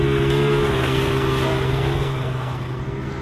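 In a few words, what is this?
snowmobile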